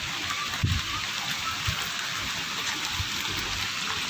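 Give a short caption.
Steady rain falling, an even hiss, with a few short knocks now and then.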